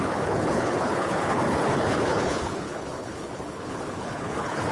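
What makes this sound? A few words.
ocean waves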